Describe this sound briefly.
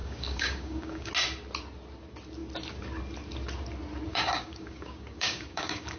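Metal forks clinking and scraping against a glass baking dish while scooping out sauced ravioli: about a dozen irregular sharp clinks.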